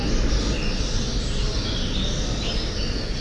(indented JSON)
{
  "title": "Berlin Bürknerstr., backyard window - Hinterhof / backyard ambience",
  "date": "2021-07-16 10:03:00",
  "description": "10:03 Berlin Bürknerstr., backyard window\n(remote microphone: AOM5024HDR | RasPi Zero /w IQAudio Zero | 4G modem",
  "latitude": "52.49",
  "longitude": "13.42",
  "altitude": "45",
  "timezone": "Europe/Berlin"
}